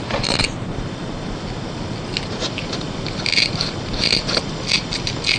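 Small sharp clicks from the buttons of a small stick-on car clock being pressed, two near the start and several more in the last half, irregularly spaced, over cassette tape hiss.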